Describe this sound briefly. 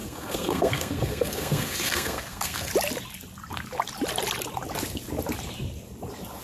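Kayak paddling on a river: an uneven run of small splashes and drips as the paddle blades dip in and out of the water.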